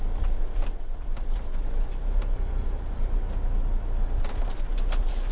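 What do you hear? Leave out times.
Motorhome engine and road noise heard from inside the cab: a steady low rumble as it drives slowly, with a few sharp clicks from the cab.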